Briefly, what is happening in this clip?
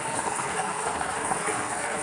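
Small rocky stream splashing steadily over low cascades between boulders.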